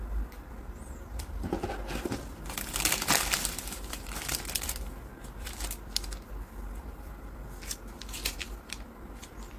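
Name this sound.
plastic wrapper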